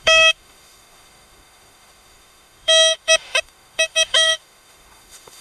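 Metal detector giving its audio signal as the search coil sweeps the ground: one short beep just after the start, then a quick run of about half a dozen beeps of the same pitch about two and a half seconds in, one of them fluttering. The beeps are the detector's response to something under the coil.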